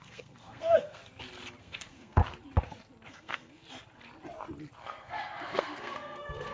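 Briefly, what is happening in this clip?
A motorcycle engine passing close by.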